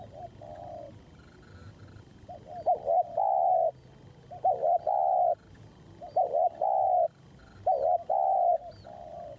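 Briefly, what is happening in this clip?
Spotted dove cooing.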